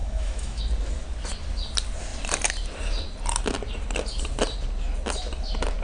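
Biting into the hard black coating of a coconut-ash ice cream bar: a string of sharp, irregular cracks and crunches, with chewing between bites. A steady low hum runs underneath.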